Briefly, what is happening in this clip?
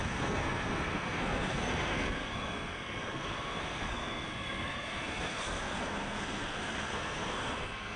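Model aircraft's motor and propeller whining in flight, heard from the onboard camera, with the pitch of the whine stepping up and dipping several times as the throttle changes. Wind rushes past the camera throughout.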